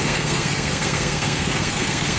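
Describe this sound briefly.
Band sawmill running steadily with a strong hum as its blade saws lengthwise through a log.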